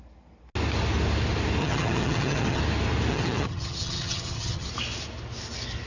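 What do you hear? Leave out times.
A seed packet rustles briefly as it is handled.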